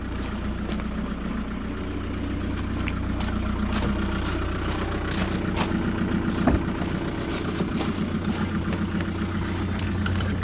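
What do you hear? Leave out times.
A car engine idling.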